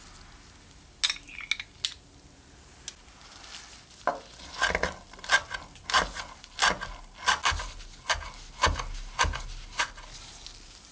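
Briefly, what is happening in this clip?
Kitchen knife chopping fresh dill on a wooden cutting board.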